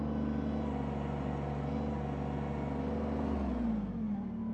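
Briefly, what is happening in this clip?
Kubota BX subcompact tractor's three-cylinder diesel engine running steadily at high revs while the backhoe hydraulics push the machine forward.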